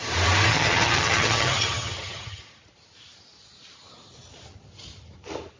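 Marker pen scratching along plywood as a long line is drawn against a straightedge: one loud stroke of about two seconds, then fainter rubbing and handling of the wood.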